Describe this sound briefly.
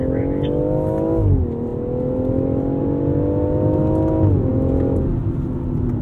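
The 2019 BMW X4 M40i's turbocharged 3.0-litre inline-six, heard from the driver's seat, pulling hard through the gears.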